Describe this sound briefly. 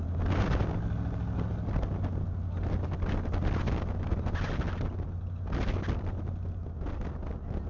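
Car engine running steadily at low street speed with tyre and road noise, heard from inside a moving car.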